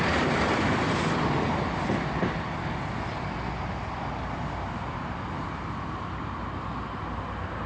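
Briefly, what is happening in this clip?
Class 165 Turbo diesel multiple unit running in and slowing.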